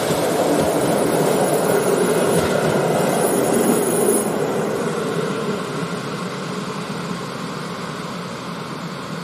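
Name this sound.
passenger train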